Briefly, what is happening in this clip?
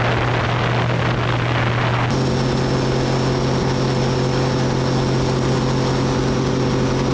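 Bass boat outboard motor running at speed across a lake, a steady low drone with wind on the microphone and rushing water.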